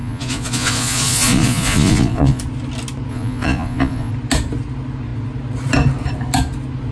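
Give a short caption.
Kitchen handling sounds: scattered clinks and knocks of dishes and utensils set down on a countertop.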